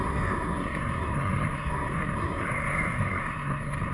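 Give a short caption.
Engine of a small motor vehicle running on a snowy trail, its pitch rising and falling again and again with the throttle.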